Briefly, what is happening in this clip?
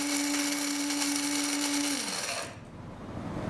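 Moulinex electric blade coffee grinder (180 W) running with its button held down, grinding coffee beans: a steady whine over a dense hiss.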